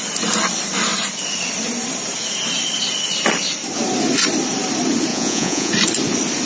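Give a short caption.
Ridge gourd being sliced against a boti, an upright curved iron blade: scattered soft cutting clicks and scrapes over a steady faint hiss.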